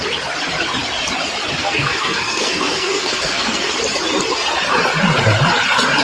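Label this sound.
stream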